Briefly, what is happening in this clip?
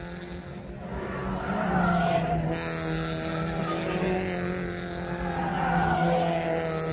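Several Mazda MX-5 Miata race cars running hard past the trackside, their engine notes rising and falling again and again as they accelerate, lift and change gear, one car overlapping the next.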